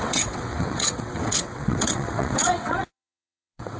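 Handling noise from a handheld camera being swung around: a few light clicks and rubs, roughly one every half second, then the sound cuts out completely for under a second near the end.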